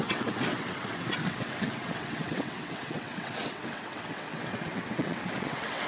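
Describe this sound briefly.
Wind buffeting the microphone while riding a bicycle along a wet bike path.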